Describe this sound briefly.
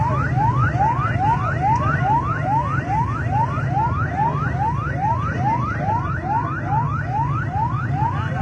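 Ambulance siren on a yelp cycle.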